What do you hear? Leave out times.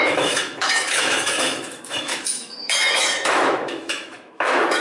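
An AK-74 assault rifle being taken apart and put back together at speed by hand: a quick, irregular run of sharp metal clacks and clicks as parts are pulled, seated and put down on a cloth-covered table.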